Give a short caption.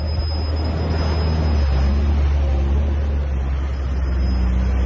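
Off-road 4x4's engine running steadily at low revs in low range, with tyres working through mud and puddle water on a rutted track.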